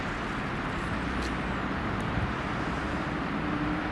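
Steady outdoor background rumble of a railway station and city with no train close by. A faint steady hum joins about two and a half seconds in.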